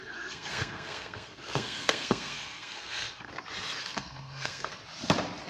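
Cardboard packaging rustling and scraping as a toy RC rock crawler truck on its cardboard insert is pulled out of the box. Two sharp knocks stand out, one about one and a half seconds in and a louder one near the end.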